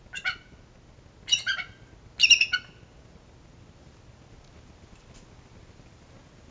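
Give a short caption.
A bald eagle calling in short, high chirps, six in all.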